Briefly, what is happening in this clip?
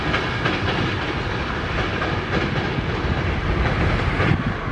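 Freight train of tank cars and covered hoppers rolling across a steel girder bridge.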